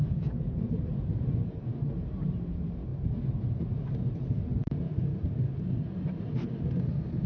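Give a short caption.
Steady low rumble of a car's engine and tyres on the road, heard from inside the cabin while driving in traffic.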